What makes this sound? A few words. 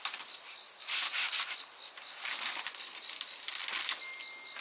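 clicks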